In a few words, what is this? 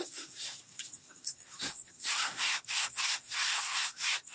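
rubbing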